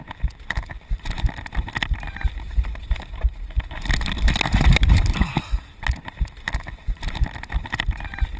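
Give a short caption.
Mountain bike ridden down a rocky dirt trail: tyre noise and rattling of the bike over the ground.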